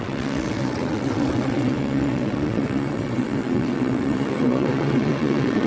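Locomotive-hauled Flixtrain passenger coaches rolling past as the train pulls out: a steady rumble of wheels on rails that grows a little louder toward the end.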